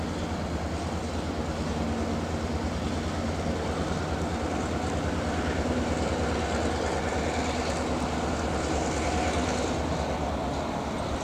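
A Triple Crown RoadRailer train passing, its trailers riding on steel-wheeled rail bogies: a steady noise of wheels rolling on the rails, swelling slightly in the middle.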